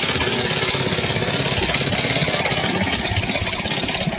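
Small lawn-mower-type gasoline engine running steadily at a fast, even beat, driving the HVAC blower fan that inflates a homemade hovercraft's air-mattress skirt.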